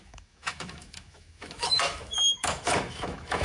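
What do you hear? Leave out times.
Socket ratchet clicking in quick runs as nuts are tightened down onto threaded studs, with a few louder metal knocks in between.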